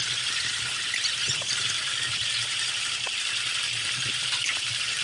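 Steady faint hiss of milk squirting from a buffalo's teats into a partly filled metal bucket during hand milking, with a few faint clicks, one sharper about four and a half seconds in.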